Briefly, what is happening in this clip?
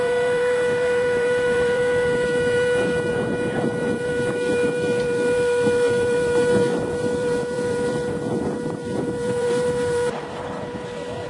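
Steam engine's whistle blowing one long, steady blast with a hiss of steam.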